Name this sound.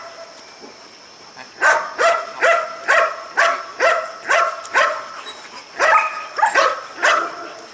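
dog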